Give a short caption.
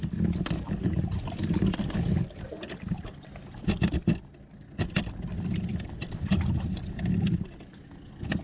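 Hand-cranked Freewheeler boat drive being cranked hard on an inflatable dinghy.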